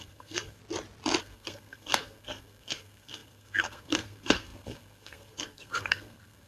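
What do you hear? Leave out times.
Close-up chewing of crunchy food.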